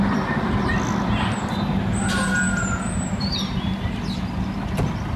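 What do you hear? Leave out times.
Heavy haulage truck's diesel engine working under the load of a locomotive on its trailer.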